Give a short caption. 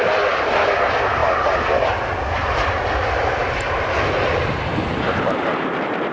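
Jet engine roar from a Boeing 737-800 rolling out on the runway just after touchdown.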